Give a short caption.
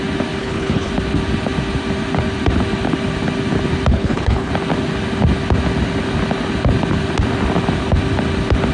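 Fireworks bursting with sharp bangs over a steady hum from a boat's engine.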